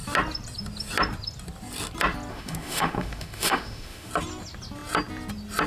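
Chef's knife slicing fresh lemongrass, galangal and turmeric on a wooden cutting board: a sharp knock of the blade on the wood with each cut, about every three-quarters of a second, eight cuts in all.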